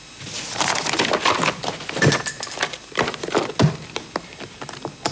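Paper rustling and crinkling, with a few dull knocks, as papers are handled and gathered from a table. It starts about half a second in, is busiest for the next few seconds, then thins to scattered rustles.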